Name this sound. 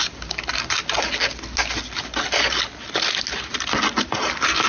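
paper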